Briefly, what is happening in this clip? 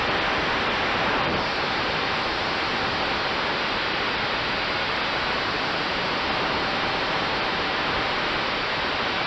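Steady rushing airflow noise on the onboard camera's microphone of a large-scale model biplane in flight, with a faint steady hum underneath.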